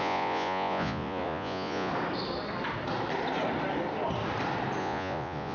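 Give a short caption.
A squash rally: the ball cracks off the rackets and slaps against the court walls many times, with short high squeaks from the players' shoes on the wooden floor, all echoing in the court.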